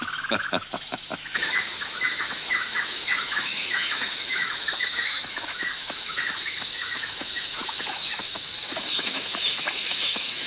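Jungle ambience: a steady high-pitched insect drone that sets in about one and a half seconds in, with bird chirps and horses' hooves stepping through the undergrowth.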